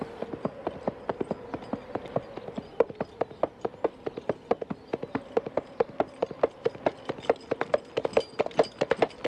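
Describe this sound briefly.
Coconut halves banged together to imitate a horse's hoofbeats, a steady clip-clop that grows louder as it approaches. A faint, steady drawn-out tone sounds underneath.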